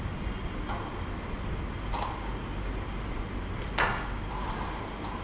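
Cable machine clicking a few times as the rope handle is pulled down and let back up, with one sharper clank about three and a half seconds in, over a steady low hum of room noise.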